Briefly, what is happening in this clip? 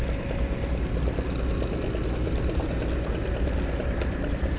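Steady low rumble of wind on the microphone, with a faint hum that comes and goes.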